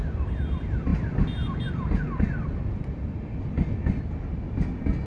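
Passenger train's chair-car coaches rolling past at speed: a steady rumble of wheels on rail with scattered clicks, and a run of short falling high-pitched squeaks in the first half.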